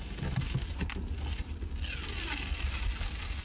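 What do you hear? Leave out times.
Vacuum cleaner sucking through a hose nozzle over a car's floor carpet.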